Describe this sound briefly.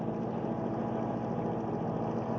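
Fairbanks-Morse H16-44 diesel locomotive, with its opposed-piston two-stroke engine, running steadily under load as it shoves a dead Big Boy steam locomotive. It grows slowly louder as the train comes closer.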